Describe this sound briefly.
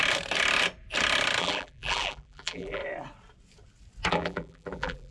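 Wrench work on the loader's hydraulic hose fitting: short metallic clicks and knocks of tools on the fitting.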